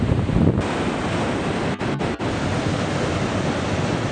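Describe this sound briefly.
Waterfall and river rapids rushing: a loud, steady wash of whitewater whose tone changes abruptly a few times.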